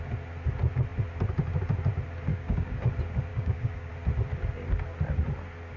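Computer keyboard being typed on, heard as irregular dull knocks and thuds several times a second over a steady electrical hum.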